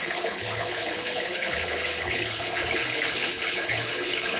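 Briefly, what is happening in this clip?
Steady stream of urine splashing into a toilet bowl, picked up close on a clip-on lavalier microphone.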